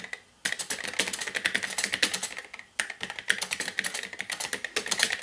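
Fast typing on the keyboard of a 1982 Epson HX-20 portable computer: a dense run of key clicks with a short break about three seconds in.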